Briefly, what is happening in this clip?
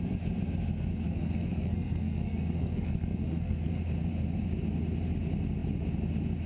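Formula Offroad buggy's engine heard from inside the cockpit.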